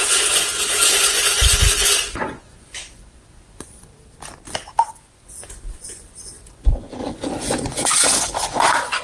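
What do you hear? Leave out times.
Glitter and sequins rattling inside toy-shaped plastic containers as they are shaken out over slime, in two long spells, with clicks and taps of the plastic containers and lids in between.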